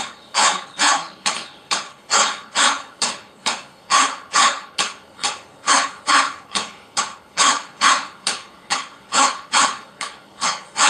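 Rubber squeeze-toy pigs squeezed in a steady beat, each squeeze giving a short raspy squeak, a little over two a second.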